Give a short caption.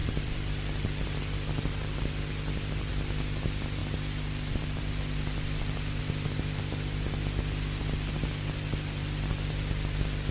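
Steady electrical hum with even hiss over it and nothing else: the background noise of an old video copy with no sound of its own in this stretch.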